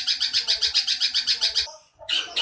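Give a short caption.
Long-tailed shrike (candet) giving fast, harsh, stuttering chatter in the style of an Oriental dollarbird's call ('tembakan tengkek buto'). It comes in long runs, some phrases falling in pitch.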